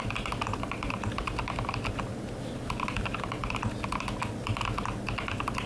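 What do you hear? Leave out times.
Keystrokes on a Chicory BLE mechanical keyboard: Boba-housing switches with UHMWPE stems in a POM plate, under SA keycaps. The typing is fast and continuous, with a few short pauses.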